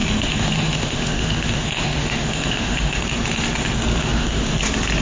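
Hot oil in a takoyaki pan faintly crackling and popping with small irregular ticks.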